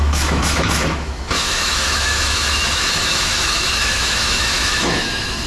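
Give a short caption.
Automatic tyre changer at work on a wheel and tyre: a motor hum with a series of clicks and clacks from the bead tool and turntable.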